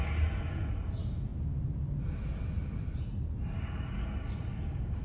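A woman's slow, controlled yoga breathing: three long, audible, airy breaths, each about a second, over a steady low background rumble.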